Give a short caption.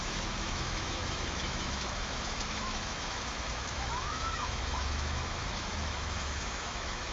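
Heavy rain pouring steadily onto a flooded street, with vehicle horns sounding a few times.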